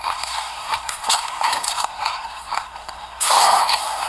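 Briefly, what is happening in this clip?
Close-miked chewing of a mouthful of black sesame seeds: a dense, fast crackle of tiny crunches.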